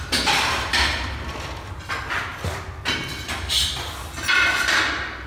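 Gypsum cornice work: a series of about nine sharp knocks and scraping strokes, irregularly spaced, each trailing off briefly, from the moulded gypsum strip and plaster being pressed and worked into place against the ceiling.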